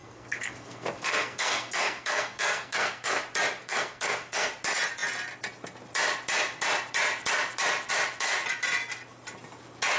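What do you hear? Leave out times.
Hand hammer striking a hot steel disc laid over a hollow in a wooden stump, dishing the blank into a frying-pan shape.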